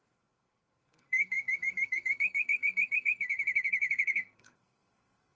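Antique French mechanical singing bird's bellows-blown piston whistle sounding a run of rapid chirping birdsong notes, in three phrases with the last one faster, for about three seconds before it stops. A soft low pulse about twice a second from the mechanism runs underneath.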